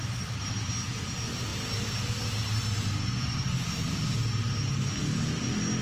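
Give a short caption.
A steady low hum with a faint high-pitched whine above it, holding level throughout.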